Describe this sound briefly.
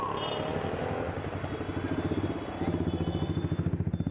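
Busy street traffic.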